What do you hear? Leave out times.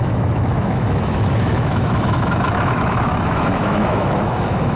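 Loud, steady rumble of a motorcycle ride through dense stop-and-go traffic, with engine and road noise.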